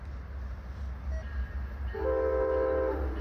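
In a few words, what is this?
train horn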